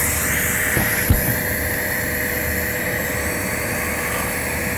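TIG welding arc at about 120 amps putting a small tack weld on a beveled pipe coupon. A sharp click a little over a second in as the arc strikes, then a steady quiet hiss.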